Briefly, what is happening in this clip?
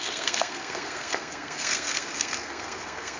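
Plastic wrapping and styrofoam packing being handled, crinkling and rustling.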